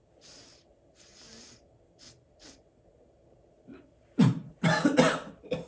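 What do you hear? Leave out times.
A man sniffing a meatball in short sniffs, about five of them.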